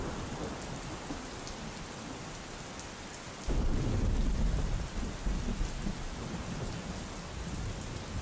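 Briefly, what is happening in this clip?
Steady rain falling.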